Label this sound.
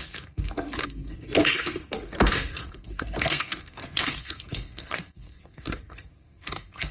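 slime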